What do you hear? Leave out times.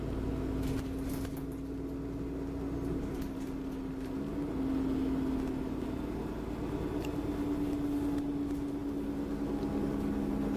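Alexander Dennis Enviro400 double-decker bus on a Dennis Trident chassis under way, heard from inside on the upper deck. The engine and drivetrain drone with a whine that rises and falls in pitch as the bus speeds up and slows.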